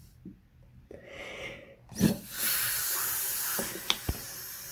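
Air being sucked out of a small plastic bottle through a drinking straw: a breathy hiss that fades, pauses, and returns louder for the last few seconds, with a few short clicks along the way. The suction empties the bottle so that room air inflates the balloon stretched inside it.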